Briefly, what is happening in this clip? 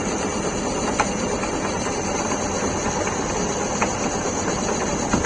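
Metal lathe running steadily while a tool cuts a thread into a shaft. A constant high whine rides over the machine noise, with scattered light ticks.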